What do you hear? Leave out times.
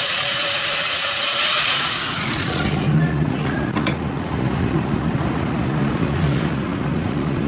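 Angle grinder grinding rust off a steel hammer head: a steady high whine over a harsh hiss.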